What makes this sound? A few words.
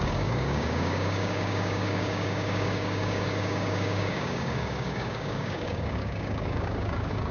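truck engine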